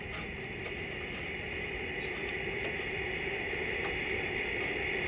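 Steady hiss from the running tube television set, slowly growing louder, with a few faint clicks.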